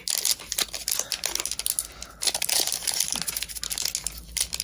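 Foil wrapper of a Pokémon card booster pack crinkling in the hands as it is worked and torn open, a run of small irregular crackles.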